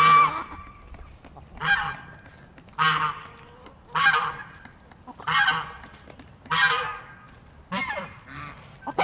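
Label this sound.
goose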